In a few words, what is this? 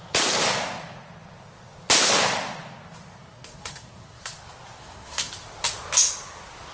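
rifle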